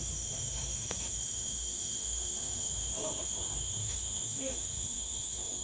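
Steady high-pitched insect chorus, droning unchanged in several high pitches, with faint voices murmuring underneath.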